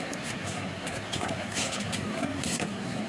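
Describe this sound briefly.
Outdoor urban ambience: a steady hum of traffic with scattered sharp taps.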